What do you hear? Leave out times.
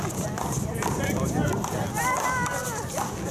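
Sharp pops of a Big Blue rubber ball struck by paddles and rebounding off the wall in a paddleball rally, mixed with people talking and calling out around the court.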